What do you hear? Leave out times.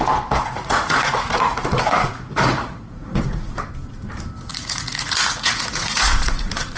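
Plastic wrappers of Upper Deck Series 1 hockey card packs crinkling and tearing as packs are ripped open and the cards handled.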